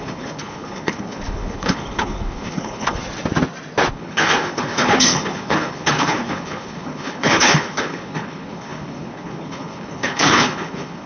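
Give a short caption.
Thin aluminum sheet panel being worked in an English wheel and handled, with scattered light clicks and rubbing.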